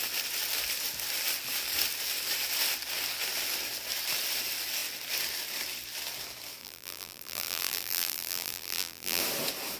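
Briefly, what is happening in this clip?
A small cardboard box being handled and opened, with scattered clicks and brief rustles.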